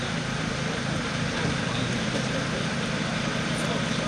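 Steady low rumble of an idling engine, with even street noise over it.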